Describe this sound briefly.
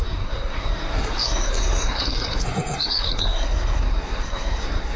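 Steady low outdoor rumble of wind.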